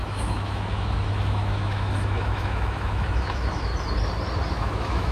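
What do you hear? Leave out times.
Steady low hum of an idling engine.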